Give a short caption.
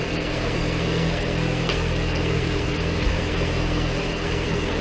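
A steady, even mechanical hum with several held low tones, like a motor or fan running.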